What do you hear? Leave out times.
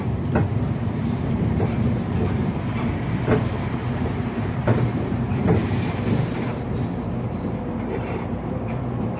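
City bus under way: a steady engine and road drone with frequent knocks and rattles running through it.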